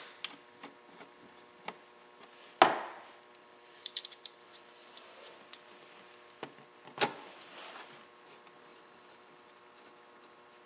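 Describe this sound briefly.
Scattered clicks, taps and knocks of hard plastic dash trim, clips and screws being handled and fitted by hand.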